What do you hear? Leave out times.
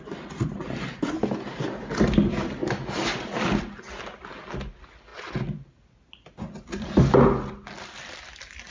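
Cardboard box and its packaging being handled while unpacking: a seal peeled and torn, flaps and plastic wrapping rustling and crinkling in irregular spells with short pauses. One sharp knock stands out late on, the loudest sound.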